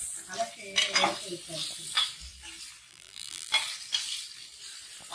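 Metal ladle scraping and clinking against an aluminium pressure cooker while stirring brinjal, okra and green chillies sautéing in hot oil, with a light sizzle underneath. The clinks come irregularly, about eight in all.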